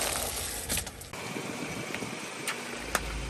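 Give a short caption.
A car's tyre rolling slowly over asphalt with its engine idling, crushing piles of water beads and other small filled objects with sharp cracks and pops.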